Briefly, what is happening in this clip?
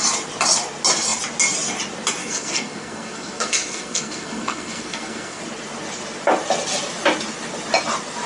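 Steel spoon clinking against a steel bowl as washed red lentils are scraped into an aluminium pressure cooker, a quick run of clicks.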